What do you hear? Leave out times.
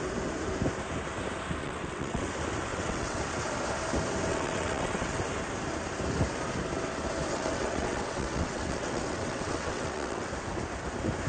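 Liugong motor grader's diesel engine running steadily as it works gravel, with scattered clanks and knocks and a steady whine that comes and goes.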